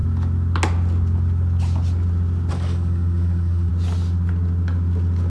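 A few scattered small clicks and rustles as the straps and buckles of a roll-up rescue stretcher are handled, the sharpest click about half a second in, over a steady low hum.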